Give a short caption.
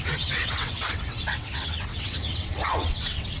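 Young miniature Schnauzer puppies whimpering and squealing now and then in short, sliding cries.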